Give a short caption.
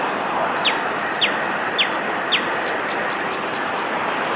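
Lakeside outdoor ambience.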